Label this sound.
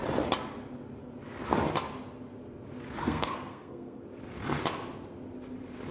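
rug washing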